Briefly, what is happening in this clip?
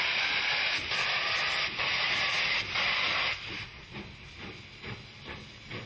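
Canadian Pacific 2816, a 4-6-4 Hudson steam locomotive, starting away with steam blasting from its cylinders.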